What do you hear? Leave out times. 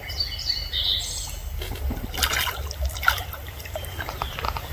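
A creek trickling.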